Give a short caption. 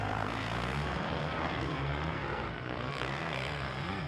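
Red Honda motocross bike's engine revving hard, its pitch climbing and dropping again and again as the rider twists the throttle and shifts through gears around the track, with a couple of sudden breaks in the sound.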